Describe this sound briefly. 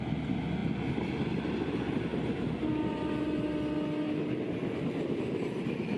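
Diesel railcar train passing close by: its engine running and wheels rumbling on the rails.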